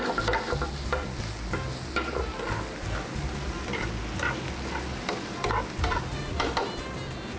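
Sliced bell peppers and onions frying in olive oil in a hot sauté pan, sizzling steadily, while metal tongs stir and toss them, clicking against the pan about every half second.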